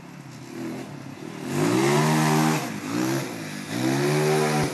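Crossfire Mustang Evo 2 quad's 250cc water-cooled four-stroke engine, fitted with a Mikuni 30 mm carburettor, revving hard as the ATV is drifted. The engine note is low at first, climbs about one and a half seconds in, then falls back and surges again several times.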